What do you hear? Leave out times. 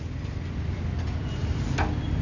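Heavy cleaver chopping roast meat on a thick wooden chopping block.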